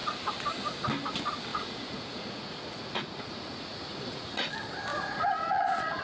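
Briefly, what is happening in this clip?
Chickens.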